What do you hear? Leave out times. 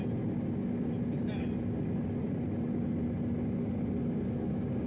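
Steady, loud engine drone and rushing air inside the cabin of an Airbus A319 climbing out through cloud, with a constant low hum.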